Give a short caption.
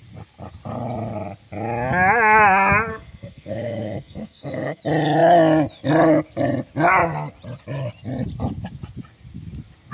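Dogs play-fighting: a puppy and a larger dog trade repeated rough play growls.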